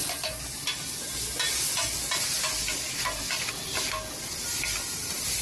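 Chow mein noodles sizzling on a large flat griddle as two metal spatulas toss and scrape through them: irregular metallic clinks and scrapes of the spatulas on the griddle over a steady frying hiss.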